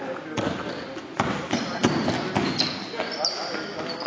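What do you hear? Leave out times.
Basketball game on a hardwood gym floor: the ball bouncing, repeated short high sneaker squeaks, and players' voices, echoing in the large hall.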